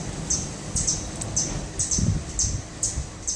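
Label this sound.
bird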